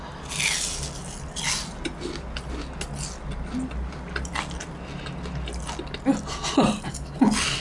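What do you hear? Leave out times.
Close-up chewing and biting of crispy deep-fried pork cutlet (tonkatsu), with small crunches and scattered mouth clicks.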